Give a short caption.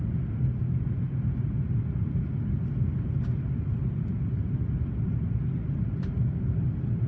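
Cabin noise of a Korean Air Airbus A330 landing: a steady low rumble of engines and airflow.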